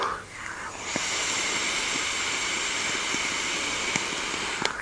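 A breathy exhale of vapour, then a steady, faint airy hiss as air is drawn through a vape atomizer for about four seconds, cutting off with a small click near the end.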